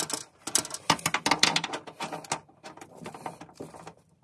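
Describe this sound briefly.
Pliers clicking and scraping against the metal linkage of a car door latch mechanism while a rod is fitted to it: a run of irregular small metallic clicks and rattles with short pauses.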